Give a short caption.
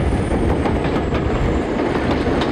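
Class 31 diesel locomotive's English Electric 12SVT engine working hard under full power, with wheel and rail noise, heard from the train in a tunnel.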